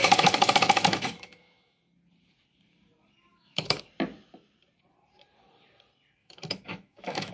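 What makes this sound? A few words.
sewing machine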